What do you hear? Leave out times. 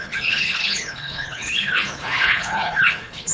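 Garden songbirds chirping and warbling, many short calls and phrases overlapping without a break, over a faint low hum.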